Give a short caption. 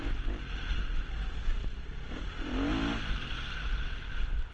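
Four-stroke Husqvarna enduro motorcycle engine being ridden hard, revving up in repeated bursts of acceleration and easing off between them, with the bike clattering over bumps and wind rumbling on the microphone.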